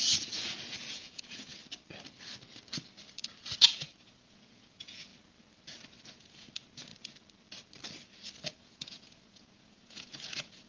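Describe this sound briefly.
Packaging being handled and opened: plastic wrapping and foam packing crinkling, rustling and tearing in irregular bursts, with scattered sharp clicks.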